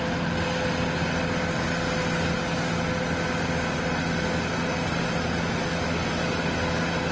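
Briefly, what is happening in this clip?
Diesel engine of a self-loading concrete mixer running steadily at high revs, working the loading bucket and drum.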